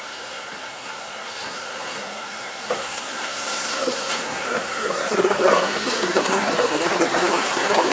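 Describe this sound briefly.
Steam-hauled passenger train passing close along the platform.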